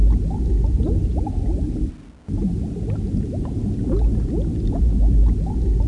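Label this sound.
underwater ambience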